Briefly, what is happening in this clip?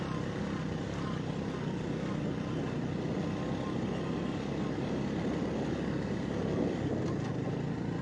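Motorcycle engine running at a steady pace with wind and road noise as the bike carries a passenger along a rough dirt road.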